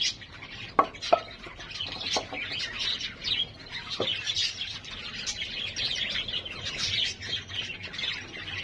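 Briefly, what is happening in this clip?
Pet budgerigars chirping and chattering continuously, a dense twittering that never breaks.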